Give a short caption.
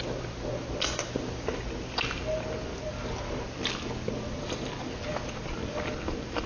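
A man biting and chewing chicken and rice eaten by hand, with short sharp mouth clicks and smacks scattered throughout.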